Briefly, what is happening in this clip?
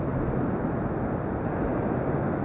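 Wind rushing over the microphone together with steady surf washing up the beach, an even rushing noise with no breaks. A faint low hum comes and goes several times.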